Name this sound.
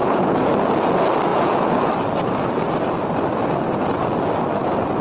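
wind noise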